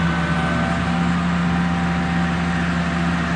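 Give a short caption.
Truck-mounted crane's engine running at a steady speed, a constant drone.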